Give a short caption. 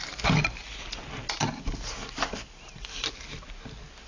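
A flat steel tool prying and scraping at the rusted crank handle and its pin on an antique hand-cranked meat grinder, making irregular sharp metal clicks and knocks.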